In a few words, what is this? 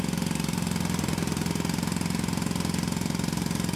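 construction machinery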